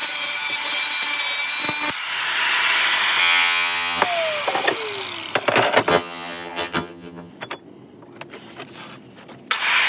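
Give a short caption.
Angle grinder cutting into steel clamped in a bench vise.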